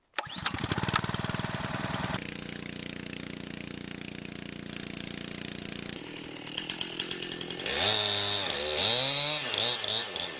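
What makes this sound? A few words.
water pump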